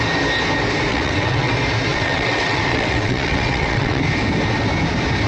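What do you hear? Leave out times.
Ilyushin Il-78 tanker's four turbofan engines running as it taxis.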